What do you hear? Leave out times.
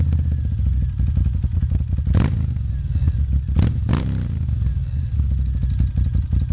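2013 Moto Guzzi V7 Racer's air-cooled V-twin.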